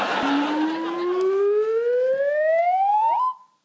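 Audience laughter dies away while a single siren-like tone rises smoothly and steadily for about three seconds, flicks up sharply at the top, and cuts off suddenly.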